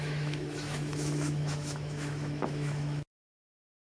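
Plastic parts and paper wrapping being handled, with rustling and one sharp click about two and a half seconds in, over a steady low hum. The sound cuts off abruptly a little after three seconds.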